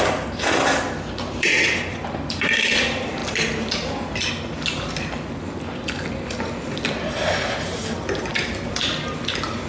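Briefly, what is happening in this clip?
Close-up eating sounds: spicy instant fire noodles being slurped and chewed in irregular bursts, with a metal fork scraping and clinking on the plate.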